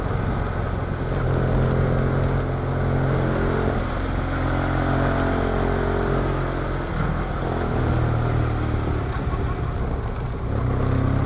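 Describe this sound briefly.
BMW F800ST parallel-twin motorcycle engine recorded on the moving bike, pulling along a winding road. Its pitch rises and falls repeatedly as the throttle opens and closes through the gears.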